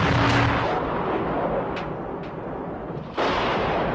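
Explosions and gunfire from wartime shelling. A blast of noise starts suddenly and carries on, two sharp cracks come about two seconds in, and a second blast follows a little after three seconds.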